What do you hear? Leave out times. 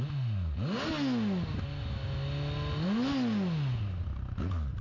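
Kawasaki Versys 1000's inline-four engine through an Akrapovic carbon slip-on silencer: idling with a string of sharp throttle blips at standstill.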